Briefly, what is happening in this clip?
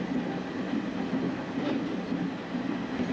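Passenger train running along the track.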